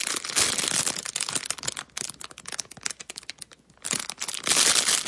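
Clear plastic packaging bag crinkling as a squishy toy inside it is squeezed and handled. The crinkling comes in two dense spells, with scattered crackles in the quieter stretch between them.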